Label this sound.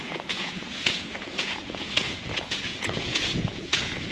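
footsteps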